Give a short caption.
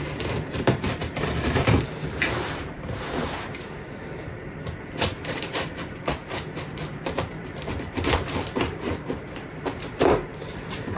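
Hands handling and turning a large taped cardboard shipping box: scattered light taps, scrapes and rustles of cardboard.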